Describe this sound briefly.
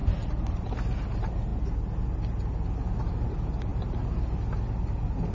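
Fire brush truck's engine running steadily as the truck creeps across a burning grass field, a low rumble heard from inside the cab.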